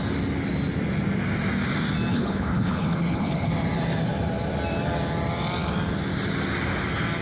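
Home-built tricopter's three electric motors and propellers buzzing faintly in flight, the pitch rising and falling over and over.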